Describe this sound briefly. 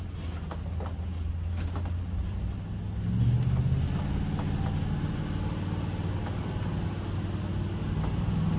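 Ford motorhome's V8 engine running inside the cab.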